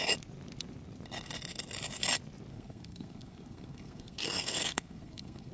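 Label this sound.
crust crackling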